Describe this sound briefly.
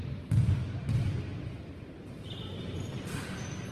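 Basketball bouncing on a wooden gym floor.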